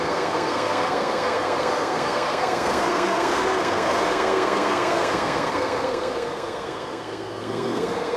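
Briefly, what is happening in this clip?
ZIL-131 trial truck's engine ticking over.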